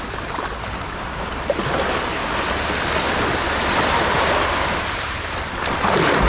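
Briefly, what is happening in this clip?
Surf washing on the shore with wind buffeting the microphone.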